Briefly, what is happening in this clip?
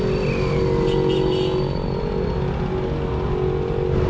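Motor vehicle engines running with road traffic noise, a steady low hum.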